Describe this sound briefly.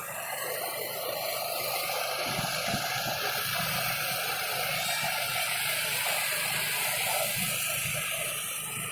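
Radio-controlled model F-22 Raptor jet in flight.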